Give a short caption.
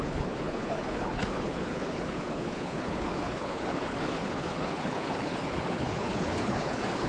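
Steady rushing of water from a stream or waterfall below a forest suspension bridge.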